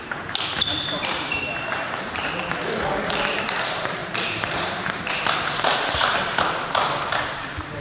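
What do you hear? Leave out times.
Table tennis rallies: the ball clicking off bats and the table in quick, irregular strings of sharp ticks, with background voices in the hall.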